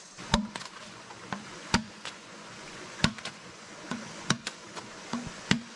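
Chopping strikes of a blade into wood: five hard, sharp blows at a steady pace of roughly one every second and a quarter, with lighter knocks in between.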